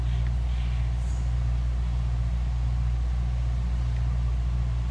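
Steady low hum of running machinery, even and unchanging throughout.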